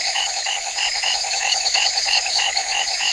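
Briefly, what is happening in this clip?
Night forest ambience: a dense, continuous chorus of frogs calling, with fast, evenly repeating pulsed calls over a steady high-pitched drone. The chorus stays constant, with no single event standing out.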